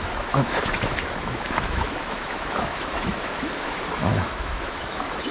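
River water running steadily over stones, a constant rush of current.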